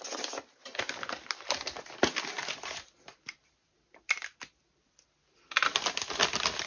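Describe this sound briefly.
Plastic poly mailer crinkling and rustling as hands handle it and work it open. The crinkling comes in bursts.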